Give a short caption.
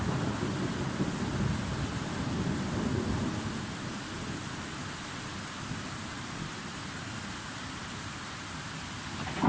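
Thunderstorm: steady rain with rolling thunder.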